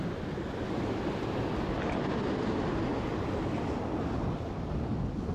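Surf washing against a rock wall, with wind on the microphone; the wash grows louder about two seconds in.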